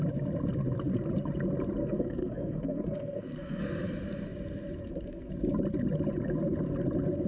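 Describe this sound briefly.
Scuba diver's breathing heard underwater through the regulator: a short hiss of each inhale.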